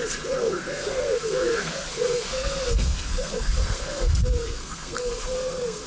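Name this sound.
animal calls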